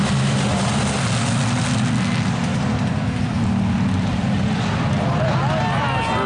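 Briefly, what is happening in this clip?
A pack of hobby stock race cars running together around the oval, a steady engine drone.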